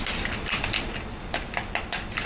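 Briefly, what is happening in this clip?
Leftover diamond-painting drills clicking and rattling in a plastic drill tray as they are tipped back into a small plastic zip-lock bag, with some crinkling of the bag. A light, irregular scatter of ticks that comes in small clusters.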